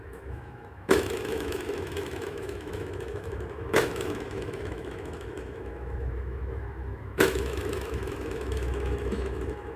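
Plastic tiered ball-track cat toy batted by a cat's paw: three sharp clacks, each followed by the ball rolling round the plastic track for two to three seconds.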